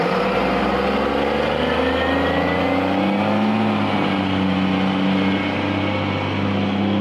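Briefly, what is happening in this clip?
Peterbilt 320 garbage truck's diesel engine running at raised speed.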